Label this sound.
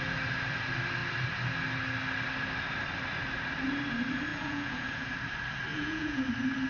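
engine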